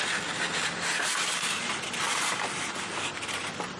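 A sheet of printer paper being handled and folded by hand: soft rustling with a few light taps and crinkles, growing fainter toward the end.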